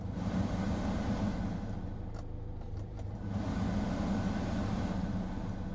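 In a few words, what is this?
van engine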